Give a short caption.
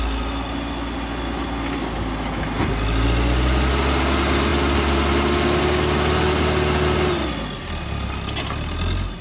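Caterpillar 434E backhoe loader's diesel engine working under load.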